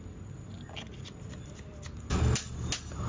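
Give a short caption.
A wire grilling basket being handled.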